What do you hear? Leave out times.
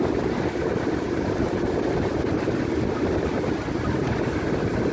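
Vehicle driving along a rutted sandy dirt track: a steady, rough rumble of tyres and engine, with wind buffeting the microphone held outside the window.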